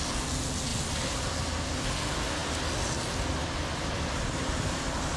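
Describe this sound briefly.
Water jet from a hose nozzle hissing steadily as it sprays against the steel blades and inside of a concrete mixer drum during wash-down, with the truck's engine running underneath as a steady low hum.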